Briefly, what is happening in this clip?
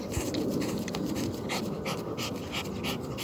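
A West Highland White Terrier panting and snuffling hard with its nose down a hole as it digs after a mole, over a rapid run of scratching as its paws rake the soil.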